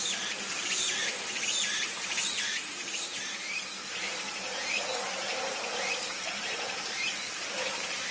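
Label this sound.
insect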